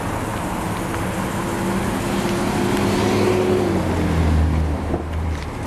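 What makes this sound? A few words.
truck engine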